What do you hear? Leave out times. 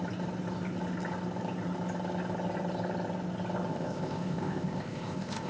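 Ragdoll mother cat purring steadily while her newborn kittens nurse.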